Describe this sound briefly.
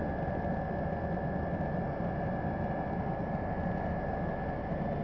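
Cabin noise of a twin-turbine BO 105 helicopter in flight: a steady loud drone of engines and rotor.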